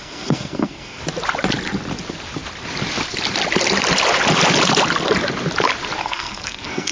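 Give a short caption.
Small inflatable boat handled on the water: irregular knocks, clicks and splashing.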